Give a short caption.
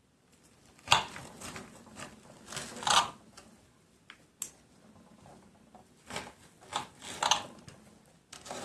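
Steak knife sawing through a grilled ribeye on a ceramic plate, the blade scraping against the plate, with a fork holding the meat. It comes in several separate bouts of quick back-and-forth strokes with short pauses between.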